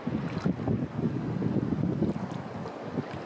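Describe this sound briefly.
Wind buffeting the microphone in uneven low gusts, over shallow water sloshing and lapping around the legs of someone wading.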